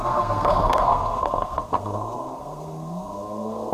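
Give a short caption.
Rally car engines revving hard and accelerating, the pitch climbing in steps through gear changes.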